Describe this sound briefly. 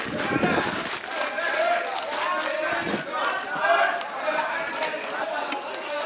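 Indistinct voices of several people talking over one another outdoors, with no clear words.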